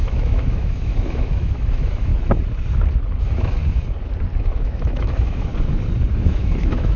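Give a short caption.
Wind buffeting the camera's microphone: a loud, steady low rumble that goes on without a break, with a few faint clicks over it.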